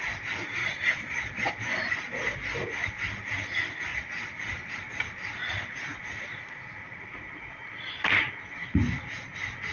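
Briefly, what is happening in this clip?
Roti dough being patted and slapped by hand.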